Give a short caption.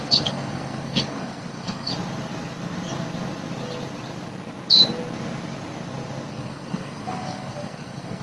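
A few short bird chirps over quiet background.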